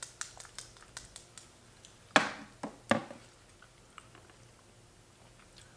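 Wooden chopsticks clicking and scraping in a small plastic cup of spicy mayo. About two seconds in come two loud knocks, under a second apart, as the cup and chopsticks are handled against the table and takeout boxes.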